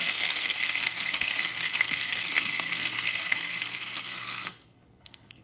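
Electric blade coffee grinder running full of dry grain corn kernels, a loud grinding whir with a steady high whine as the kernels are broken into floury meal. The motor cuts off suddenly near the end, followed by a few faint clicks.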